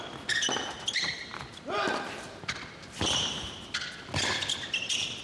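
Tennis rally on an indoor hard court: a serve, then racket strikes on the ball and ball bounces about once a second, with short high shoe squeaks on the court between the strokes.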